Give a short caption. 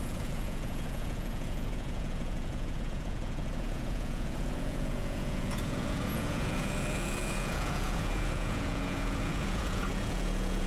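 A car driving through city traffic: steady engine and road rumble.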